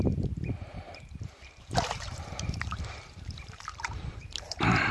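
Water sloshing and dripping around a nylon cast net being hauled in by hand while wading, with louder splashes about two seconds in and again near the end.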